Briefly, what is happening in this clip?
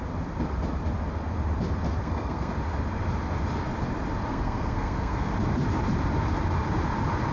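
8300-class DART electric multiple unit running into the platform and braking to a stop, its wheels on the rails growing louder as it nears.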